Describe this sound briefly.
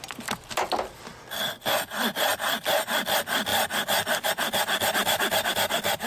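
Cheap red-handled Stedi folding pocket saw cutting through a small birch branch. A few light taps as the blade settles.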